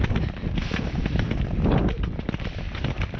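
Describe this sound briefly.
Hoofbeats of a grey horse galloping on turf, heard from the saddle as a fast run of thuds, with a heavy rumble of wind on the microphone underneath.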